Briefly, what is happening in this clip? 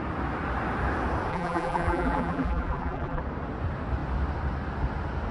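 Street traffic.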